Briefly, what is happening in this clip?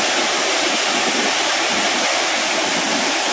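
Steady, even rush of a waterfall pouring over rock ledges into a pool.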